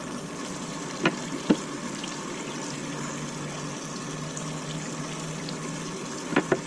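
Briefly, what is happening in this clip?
Pliers clicking against a broken screw in the plastic wheel axle housing of a Polaris 280 pool cleaner as it is worked loose.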